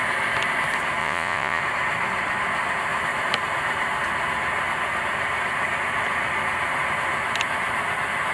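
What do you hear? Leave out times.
Takei 501A pressurised kerosene burner burning at full flame with a steady rushing hiss, with a few faint ticks along the way.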